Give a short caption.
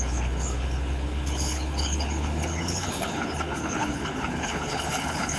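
Heavy diesel earthmoving machinery working.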